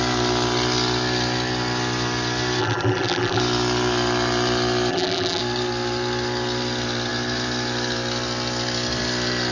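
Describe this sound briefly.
Small engine of a motorized backpack mist sprayer running steadily at one constant speed while it sprays mist over the goats.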